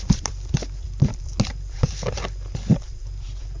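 Irregular small clicks and knocks of hands handling the slime mixture and its containers, with a louder knock about a second in.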